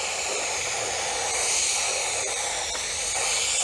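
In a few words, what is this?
spray gun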